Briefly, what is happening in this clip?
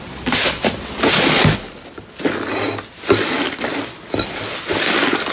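Hands kneading, stretching and squeezing slime: a dense, wet crackling and clicking as air pockets in the slime pop.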